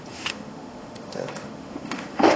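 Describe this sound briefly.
Clicks, rattles and light knocks of a Scorpion (Poe Lang Jaguar) recurve crossbow and its aluminium bolt being handled.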